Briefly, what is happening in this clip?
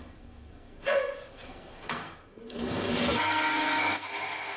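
A couple of knocks.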